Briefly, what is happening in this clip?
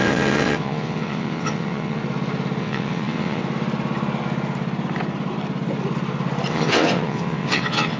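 Woodland Mills HM126 portable band sawmill cutting through a log: its small gas engine running steadily under load, with the hiss of the band blade in the wood.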